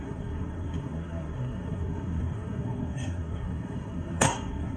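Steady low background hum, with a sharp click about four seconds in and a fainter one shortly before, as a hand-held lever lemon squeezer is pressed over a plastic bowl.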